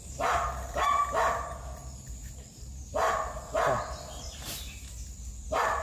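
A dog barking in three short bouts of two to four barks each.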